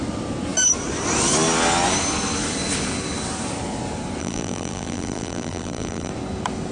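Motor and propeller of a foam RC model airplane passing close by, its pitch falling steeply as it goes past, then a steady fainter drone as it flies off. A brief loud burst comes about half a second in, and a single sharp click near the end.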